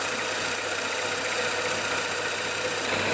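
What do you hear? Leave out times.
A lathe's motor runs steadily with a low hum while a cutting tool turns a wooden handle blank, the cut adding a dense hiss.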